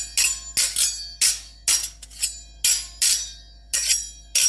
Sound effects > Objects / House appliances
WEAPSwrd-Samsung Galaxy Smartphone, CU Swords Fighting Nicholas Judy TDC
Phone-recording, knife